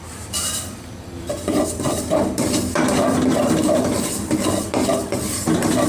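Wooden spatula stirring and scraping sesame seeds around a wok as they toast, in repeated strokes that start about a second in, with a sharp knock of the spatula on the pan about two and a half seconds in.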